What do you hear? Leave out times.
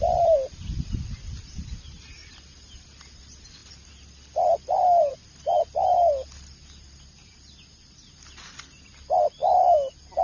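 Male spotted dove cooing: short, low coos, each dropping slightly in pitch, given in short runs broken by pauses.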